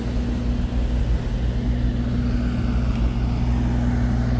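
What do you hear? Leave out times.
Trailer-mounted diesel generator running at a steady pitch over the rush of water pouring through a dam spillway.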